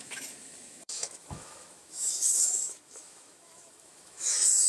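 Someone slurping kimchi ramen noodles: two slurps, one a little after two seconds in and a louder one near the end, with a low thump about one and a half seconds in.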